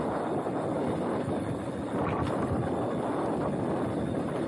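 Steady wind rush on a chest-mounted action camera's microphone, mixed with the rumble and rattle of mountain bike tyres running fast over a rough dirt trail.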